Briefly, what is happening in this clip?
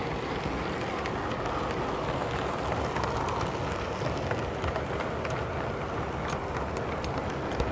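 Model Class 08 diesel shunter running along the layout's track, heard from a camera riding on it: a steady rattle and rumble of its wheels on the rails with a steady hum, and scattered clicks as it crosses rail joints.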